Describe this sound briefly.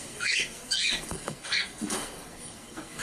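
Cockatiels in a colony calling.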